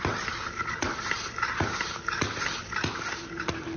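Red plastic extension-cord reel being handled on a concrete garage floor, with a sharp knock or clunk about every two-thirds of a second over a light scraping hiss.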